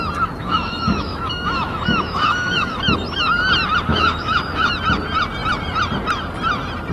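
A flock of birds calling, with many short overlapping calls that thin out near the end. A faint low thump comes about once a second underneath.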